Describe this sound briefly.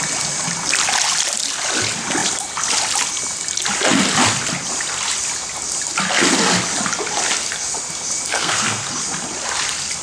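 Water splashing and sloshing as a bamboo pole is dipped and pushed through deep still water to move a bamboo raft.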